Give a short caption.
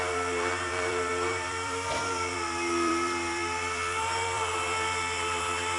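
Air-powered random orbital sander running against a welded steel bumper, smoothing the ground-down welds.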